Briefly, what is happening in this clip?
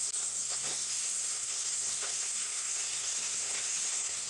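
Sliced shallots and green chillies sizzling steadily in hot oil in an aluminium pot, stirred now and then with a metal ladle that scrapes against the pot.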